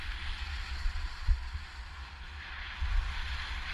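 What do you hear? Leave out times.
Skis sliding and scraping over hard-packed snow during a downhill run: a hiss that swells and fades, with a few sharp knocks. Heavy wind buffets the microphone throughout.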